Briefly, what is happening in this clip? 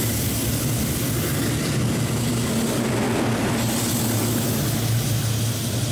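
Kintetsu 50000-series Shimakaze electric train passing close by: a steady low running hum from the cars' equipment, with the rumble of wheels on the rails swelling and fading as the cars go past.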